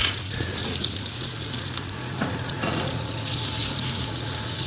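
Food sizzling in a hot frying pan while it is turned with tongs, with a few short clicks of the tongs against the pan; the sizzle grows louder about three seconds in. A low steady hum runs underneath.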